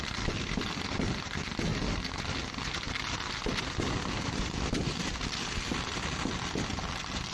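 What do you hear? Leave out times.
Kerala temple fireworks (vedikkettu) going off in a dense, continuous barrage of crackling firecracker pops.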